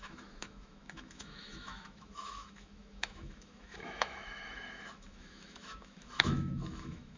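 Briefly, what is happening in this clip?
Metal brake parts and hand tools being handled while a rear disc brake caliper is taken apart to reach the pads: scattered light clicks and clinks, a brief metallic ring.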